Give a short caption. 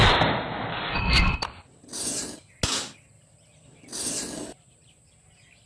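Sharp snaps and clicks of homemade bamboo slingshots and spring-loaded bamboo launchers being cocked and fired, about a dozen scattered through, with a few longer rushing bursts. Birds chirp in the background.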